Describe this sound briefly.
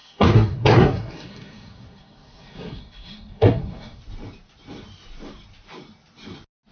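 Power drill driving screws to fasten a faceplate to a log: two short runs.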